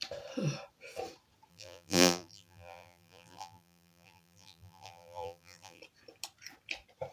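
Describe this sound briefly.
A person eating instant cup noodles with a fork.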